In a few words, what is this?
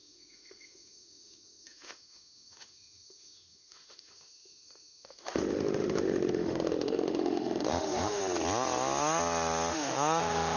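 chainsaw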